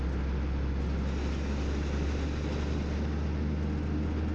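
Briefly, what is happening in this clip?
Truck engine running at a steady speed, heard from inside the cab as a loud, even low drone mixed with road noise.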